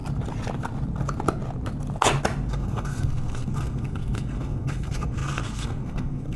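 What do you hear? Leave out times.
Small cardboard retail box being opened by hand: irregular clicks, scrapes and crinkles as the flaps and inner cardboard tray are worked loose and the Raspberry Pi 4 board is lifted out of its paper wrapping. A few sharper snaps stand out, and a steady low hum runs underneath.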